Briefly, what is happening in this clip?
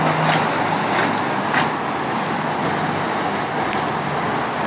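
Steady traffic noise.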